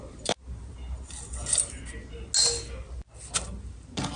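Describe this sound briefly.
A metal spoon mixing moist minced meat, onion and herbs in a stainless steel saucepan, clinking and scraping against the pot. A few single clinks come first.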